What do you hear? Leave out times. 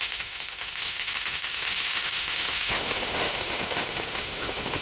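Egg and potato-chip mixture frying in a nonstick pan, a steady crackling sizzle.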